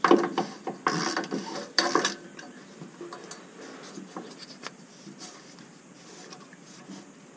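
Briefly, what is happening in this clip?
Wrench ratcheting on exhaust manifold bolts as they are loosened: long runs of quick metallic clicks in spells.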